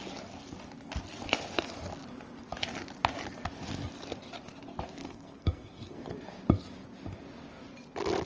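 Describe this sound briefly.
A spatula stirring and folding thick, wet carrot cake batter in a glass bowl.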